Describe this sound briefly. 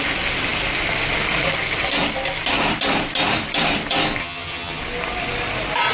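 Perforated metal spoon scraping and clinking against an aluminium kadhai while stirring boiled black chickpeas and potatoes into frying masala.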